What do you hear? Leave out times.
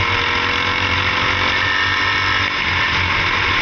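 Racing kart's single-cylinder engine heard from an onboard camera, running hard in a race.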